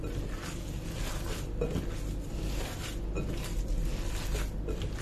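Hands kneading a moist minced-meat köfte mixture in a glass bowl: faint, soft squelches with each squeeze, repeated steadily.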